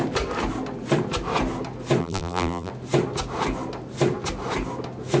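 Blackstone 32 bhp spring-injection diesel engine running slowly, with a regular clatter of sharp clicks and knocks, a heavier knock about once a second.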